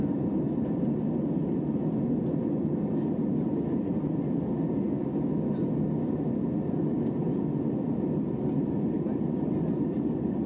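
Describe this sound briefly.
Steady cabin roar of an Airbus A320-214 in its climb: the CFM56-5B turbofans and the rush of air over the fuselage, heard from a window seat over the wing, with a faint steady whine on top.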